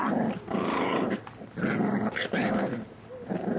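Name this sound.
puppy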